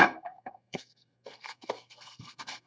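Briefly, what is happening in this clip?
Hockey trading cards being handled and squared into a stack.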